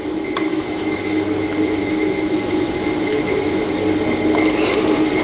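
Thick yogurt mixture pouring from a glass jug into small plastic yogurt cups: a soft, steady liquid sound over a faint steady hum.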